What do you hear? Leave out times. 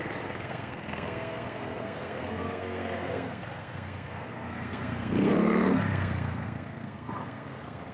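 Street traffic: motor vehicle and motorcycle engines running and vehicles passing on a wet road.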